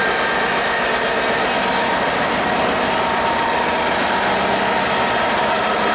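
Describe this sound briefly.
Colas Rail Class 66 diesel locomotive's two-stroke V12 engine running as it pulls a freight train past.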